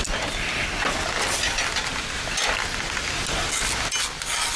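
Sliced garlic and dried red chili sizzling gently in oil in a cast-iron skillet, with scattered small pops and crackles, while chopsticks stir them: the first step of a garlic-and-chili pasta sauce.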